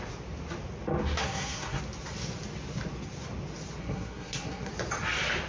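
Soap cutter being cleaned with a plastic scraper: a sharp knock about half a second in, a few light clicks, and a short scrape near the end.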